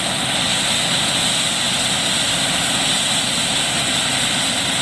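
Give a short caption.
New Holland TX36 combine harvester working in wheat.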